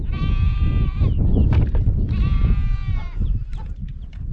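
Goats bleating: two long calls of about a second each, a second apart, over a steady low rumble.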